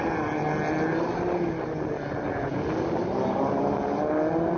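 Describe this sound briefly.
Engines of 1600-class rallycross cars racing, revving up and down so their pitch rises and falls, over a steady rush of noise.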